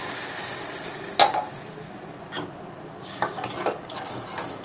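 Water poured into hot oil and masala in a metal kadai sizzles, the hiss dying away over the first second or so. Then a metal spoon stirs the curry, clinking and scraping against the pan several times, with one sharper clink about one and a half seconds in.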